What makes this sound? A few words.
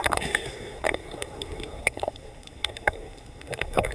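boat splashing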